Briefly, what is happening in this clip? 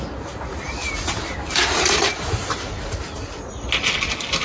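Handling noise from an airgun between shots.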